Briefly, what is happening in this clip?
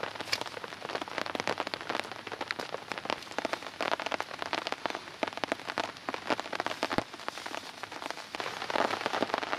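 Steady rain falling.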